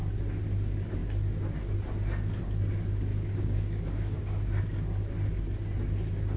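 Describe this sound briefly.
Dishwasher running mid-cycle: a steady low hum with faint, irregular ticks scattered through it.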